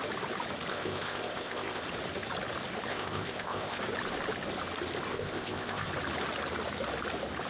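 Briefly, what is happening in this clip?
Aquarium water trickling and bubbling steadily, the running water of a tank's filter and aeration.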